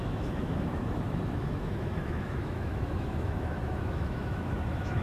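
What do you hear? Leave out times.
Twin-engine regional jet airliner landing and rolling out on the runway: a steady jet engine rumble.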